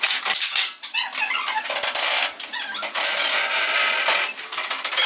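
Hand pallet truck and dolly wheels squeaking, with knocks and scraping, as a heavy CNC mill is pulled across a rough concrete floor; a few sharp clicks come in the first second.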